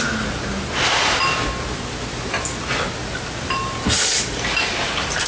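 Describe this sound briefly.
Instant ramen noodles being slurped with chopsticks from a bowl.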